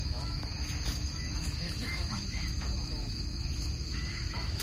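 Steady high insect chirring over a low steady rumble, with faint distant voices now and then.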